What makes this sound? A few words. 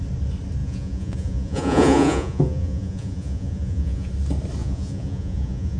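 glass bowl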